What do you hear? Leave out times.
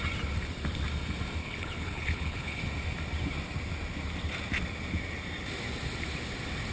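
Wind buffeting a GoPro Hero2's microphone.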